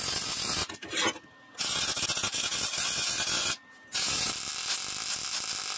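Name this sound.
welder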